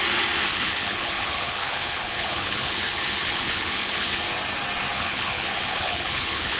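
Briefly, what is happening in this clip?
A 6-inch belt grinder running with a worn belt.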